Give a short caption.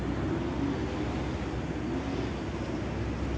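City street traffic: cars running past in a steady rumble.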